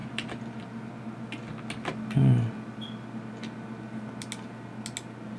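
Scattered sharp clicks of a computer mouse and keyboard, a dozen or so at uneven intervals, over a steady low hum. About two seconds in, a short low voiced murmur is the loudest sound.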